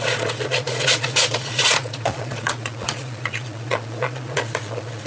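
Glossy magazine paper rustling and crinkling as it is handled, with irregular light clicks and taps from a plastic handheld paper punch, a few louder ones about a second in. A faint steady low hum runs underneath.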